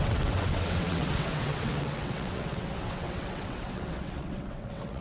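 Hangkai outboard motor running as the inflatable boat moves along, with wind on the microphone and water rushing past the hull; the whole sound gradually gets quieter.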